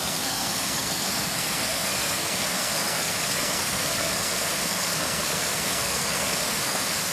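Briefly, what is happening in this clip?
Small waterfall pouring over a rock ledge into a pool: a steady, dense rush of falling and splashing water.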